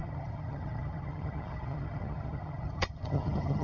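A PCP air rifle fires a single sharp shot about three seconds in, over a steady low rumble.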